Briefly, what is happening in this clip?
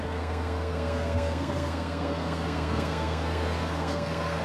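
An engine running steadily: a low drone with a few held tones above it that shift slightly now and then, over general street noise.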